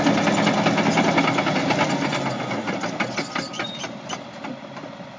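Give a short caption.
Caterpillar D6R XW crawler dozer working: its diesel engine runs under load while the steel tracks keep up a rapid clatter.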